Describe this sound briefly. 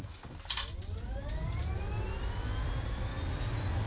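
Tesla Model S P100D's dual electric drive motors whining under full launch-control acceleration.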